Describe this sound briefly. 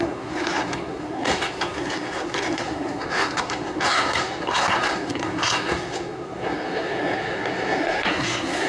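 A sealed metal hockey-card tin being opened by hand.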